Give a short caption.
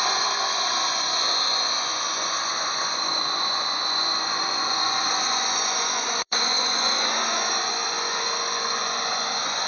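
Electric motor and rotor of a Spark 435M micro radio-controlled helicopter in flight: a steady high-pitched whine over the whir of the blades, its pitch gliding up and down as the helicopter moves about.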